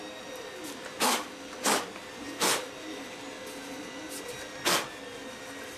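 Sandpaper rubbed by hand over a 3D-printed plastic helmet in five short, irregularly spaced strokes. A faint steady hum runs underneath.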